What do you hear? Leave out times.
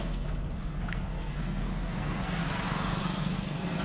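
Steady rumble of wind and road noise from riding along a road, with vehicle traffic.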